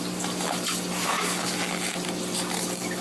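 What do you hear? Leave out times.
Glossy pages of a paperback travel guide being handled and turned by hand.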